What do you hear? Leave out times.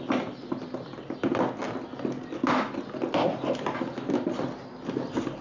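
Fingers picking, prying and scraping at a cardboard advent calendar door, with irregular clicks, knocks and rubbing.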